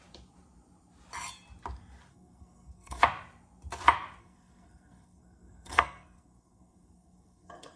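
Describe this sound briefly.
Kitchen knife chopping a peeled onion into chunks on a plastic cutting board: about nine single, unevenly spaced chops.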